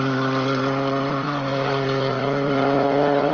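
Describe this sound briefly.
Rally car engines at speed.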